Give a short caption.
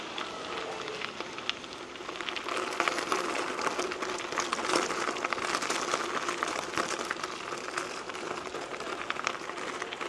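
Trek 4500 mountain bike tyres rolling over a gravel trail.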